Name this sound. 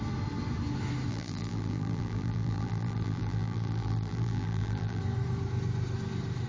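freight train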